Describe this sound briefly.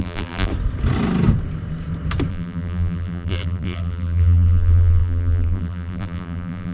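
Boat's outboard motor idling with a steady low hum.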